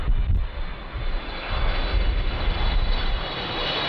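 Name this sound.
jet airliner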